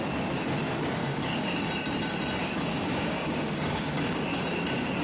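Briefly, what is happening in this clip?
Fast, dense drumming that accompanies an Ati-Atihan street dance, loud and without a break.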